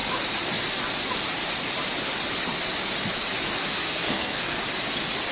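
Steady rushing noise of water from the river and falls below, with a few soft footsteps on the wooden deck of a suspension bridge.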